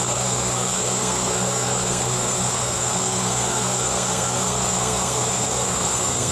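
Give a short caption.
Electric blow-off fan running steadily with a low hum, under a constant high-pitched insect drone.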